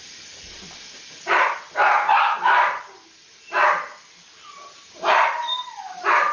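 A dog barking repeatedly, about ten short loud barks in uneven groups, with a brief high whine in the middle.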